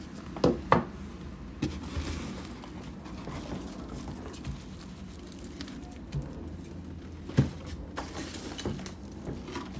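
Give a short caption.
Crinkling and rustling of plastic wrap and foam packing peanuts as small potted plants are handled and unpacked, broken by a few sharp knocks.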